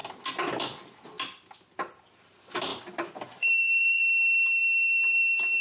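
First, scraping and clunking as a cable is fitted to a golf-cart battery terminal. About three and a half seconds in, the EZGO TXT's backup beeper starts: one loud, steady, high-pitched tone that holds for about three seconds and cuts off. It shows the cart is powered up in reverse and the new forward/reverse switch is working.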